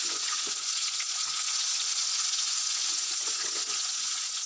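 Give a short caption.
Fish pieces frying in hot mustard oil in a kadai, a steady loud sizzle, with light scrapes and taps of a metal spatula turning them now and then.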